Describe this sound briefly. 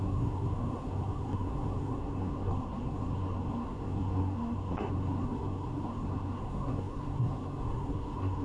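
Steady mechanical hum, like a fan or air conditioner running in a room, with a few light clicks of small hard skate parts being handled.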